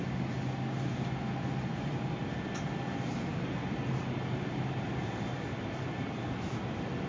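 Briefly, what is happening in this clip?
Steady hum and hiss of an Airbus A319's cabin air conditioning, with a few faint clicks scattered through it.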